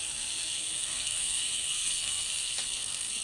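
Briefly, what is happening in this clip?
Road-bike drivetrain with a Shimano 105 11-speed cassette and double chainring, run on a stand: the chain runs steadily over the sprockets while the rear wheel spins.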